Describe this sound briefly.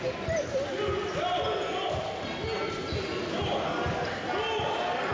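A basketball bouncing on a hardwood gym floor, with repeated thuds, amid the chatter of many voices echoing in a large gymnasium.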